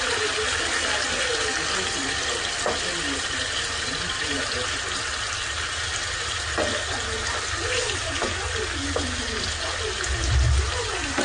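Potato masala bubbling faintly as it simmers in hot water in a nonstick pan, with a wooden spoon stirring and a few light taps against the pan.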